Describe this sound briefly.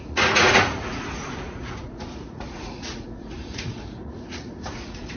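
Metal cake pans set onto an electric oven's wire racks.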